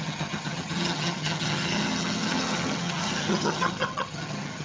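Hero Puch moped's small two-stroke engine running with a rapid putter, revving up and down as it pulls away, then fading into the distance. A short voice-like cry about four seconds in.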